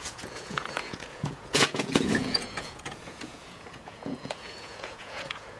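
Scattered knocks and rustles of someone handling shut barn doors, with the loudest knocks about one and a half to two seconds in.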